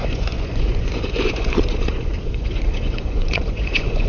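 Wind buffeting the microphone over small waves washing in the shallows, with two short, sharp clicks near the end as a hook is worked out of a small perch.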